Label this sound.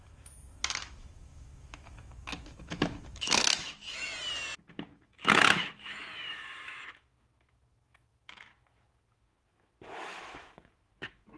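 impact wrench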